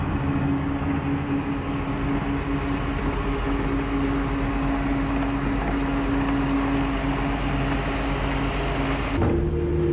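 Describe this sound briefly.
Tractor-driven feed mixer wagon running and unloading feed off its side discharge conveyor, with a steady whine over the machine noise.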